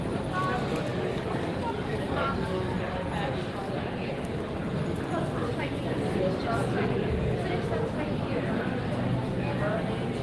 Soundscapes > Urban
Cardiff - Church St, Outside The Market
cardiff, city, citycentre, fieldrecording